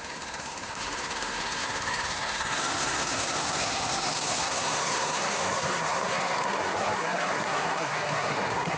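A 7¼-inch gauge miniature-railway locomotive built as a Class 47 diesel passing with its passenger cars, its small engine running, growing louder as it approaches, loudest about halfway through, then slowly fading.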